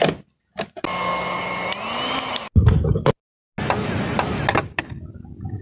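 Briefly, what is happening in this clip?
Plastic retaining clips of a Mazda 3 side mirror cracking and snapping one after another as the mirror glass is pried out with a plastic card, the sound of parts that break easily under this job.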